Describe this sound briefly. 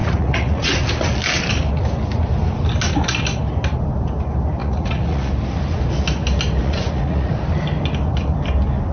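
Scattered light metallic clicks and knocks as a unicycle's handlebar and its release clamp are taken off and fitted back on.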